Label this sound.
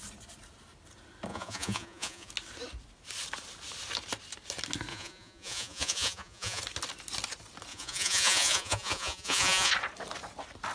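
plastic sheet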